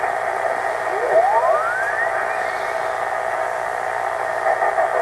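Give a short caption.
Receiver audio from a Yaesu FT-450D HF transceiver being tuned across the top of the 80-metre band in lower sideband: steady band-noise hiss.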